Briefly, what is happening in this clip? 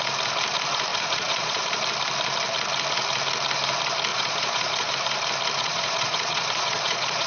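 Hello Kitty toy chainstitch sewing machine running, its small electric motor driving the needle in a fast, even clatter.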